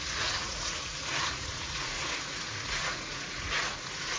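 Smoked bacon, pasta and curd cheese sizzling as they fry together in a pan, stirred in repeated strokes that stand out above the steady sizzle about every half second.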